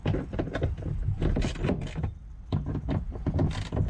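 Ratchet with a 10 mm socket clicking in short irregular runs as the bolts of a plastic interior trim panel are loosened.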